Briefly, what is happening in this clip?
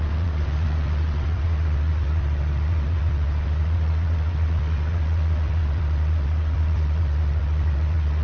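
Interior of a city bus under way.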